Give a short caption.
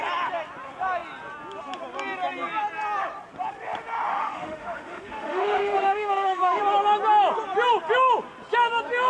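Several voices shouting and calling out in short, indistinct bursts, some overlapping, from the sideline and pitch of a rugby match.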